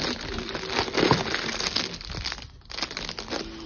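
Clear plastic wrapping crinkling and rustling as giant pencils in plastic sleeves are handled and one is pulled out. It is busiest in the first two and a half seconds, breaks off briefly, then goes on more lightly.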